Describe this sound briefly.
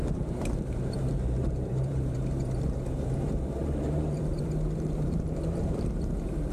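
The Toyota 4x4's engine running under load as it drives a rough forest dirt track, heard from inside the cabin.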